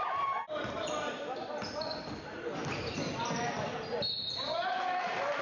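Basketball game sound in a large gym: shouting voices and crowd noise ring through the hall over a basketball bouncing on the floor. The sound breaks off sharply about half a second in and picks up again at another moment of play.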